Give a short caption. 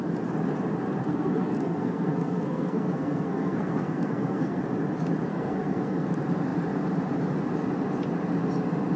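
Steady cabin noise of a jet airliner in cruise flight.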